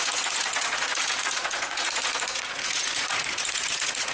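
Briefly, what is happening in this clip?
Steel marbles clattering through clear plastic tubing and a marble demagnetizer: a dense, rapid, continuous clicking of marble against marble and tube.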